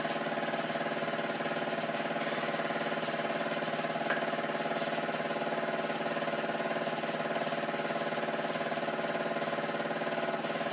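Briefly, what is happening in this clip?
Cheddar Puffin model steam engine running steadily under steam from its gas-fired vertical boiler, an even mechanical chuff and hiss, with a few brief sharp ticks.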